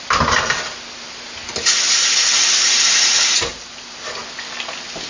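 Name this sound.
water tap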